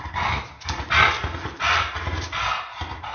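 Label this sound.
dog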